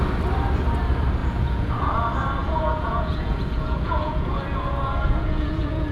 滿州鄉公所, Manzhou Township, Pingtung County - Village center
Bird cry, Traffic sound, Village center, vendor, Dog barking
Manzhou Township, Pingtung County, Taiwan, 2 April 2018, ~16:00